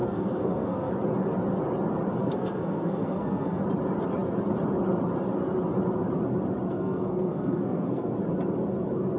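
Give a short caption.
Dump truck's diesel engine running with tyre and road noise while cruising at steady speed: a constant drone with a low engine hum.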